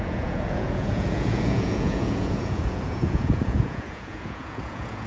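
Single-deck diesel bus driving past close by and pulling away, its engine and tyre rumble growing to a peak about three and a half seconds in and then fading. Wind buffets the microphone.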